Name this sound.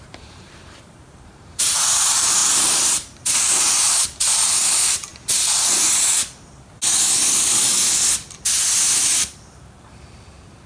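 spray gun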